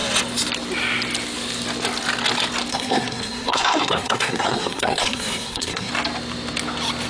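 Small clicks and rustles of hands working a bundle of wires and crimp connectors, with a louder burst of rustling about three and a half seconds in, over a steady low hum.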